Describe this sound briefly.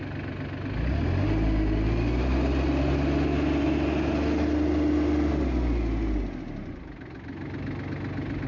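New Holland Simba 30 mini tractor's three-cylinder 1318 cc diesel engine running.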